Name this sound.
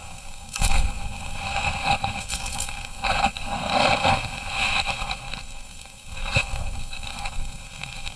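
rustling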